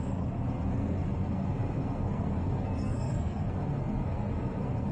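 Steady low rumble of engine and road noise inside a Chevrolet Camaro's cabin while it drives along.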